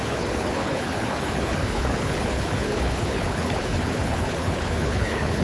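Heavy rain falling steadily, a continuous even hiss of water.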